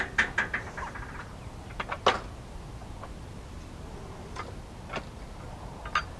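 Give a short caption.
Sharp metallic clacks and knocks from working a portable sawmill's log clamp and a cant hook against the log on the steel bed.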